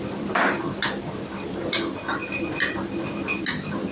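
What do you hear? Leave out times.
Model railway running.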